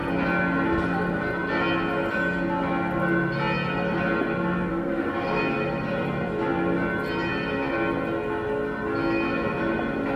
Combination of Bells at Ungelt square, Sunday 12 pm
Praha-Praha, Czech Republic, 12 April